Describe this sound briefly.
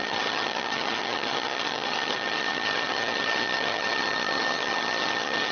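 Helicopter cabin noise in flight: a steady, loud rush of rotor, engine and airflow noise with a constant high whine running through it.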